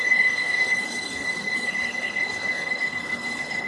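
Tram wheels squealing against the rails: one steady, high-pitched squeal over street noise.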